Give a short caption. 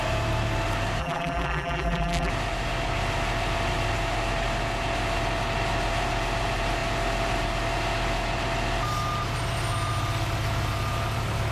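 International 4700 bucket truck's engine running steadily.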